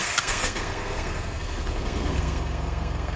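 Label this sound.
auto-rickshaw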